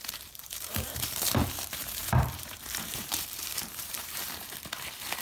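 Clear plastic shrink-wrap on a trading-card box crinkling and tearing as it is pulled off by hand, with two loud sharp snaps about a second apart in the first half.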